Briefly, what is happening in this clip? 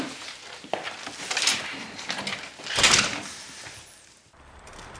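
A door being handled and shut, with several knocks and clicks.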